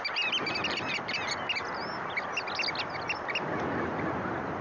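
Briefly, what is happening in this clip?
Oystercatcher calling: rapid runs of repeated shrill piping notes over a steady background hiss.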